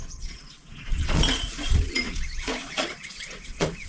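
Goats bleating a few times, with short repeated high chirps near the start and the end.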